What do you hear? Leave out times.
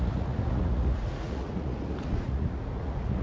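Heavy North Sea surf washing and breaking on the rocks below, with wind buffeting the microphone.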